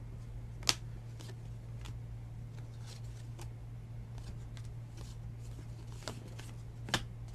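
2019 Donruss Elite football cards being flipped and slid against each other in the hands, with soft rustling strokes and a few sharp clicks of card edges, the loudest about half a second in and two more near the end. A steady low hum runs underneath.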